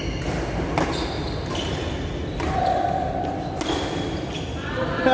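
Badminton rally in a large hall: several sharp racket strikes on the shuttlecock, each with a short ring, echoing off the hall walls. Voices come in near the end.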